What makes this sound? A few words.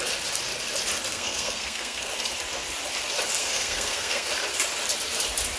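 rain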